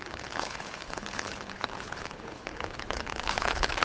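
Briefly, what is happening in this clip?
Rain pattering.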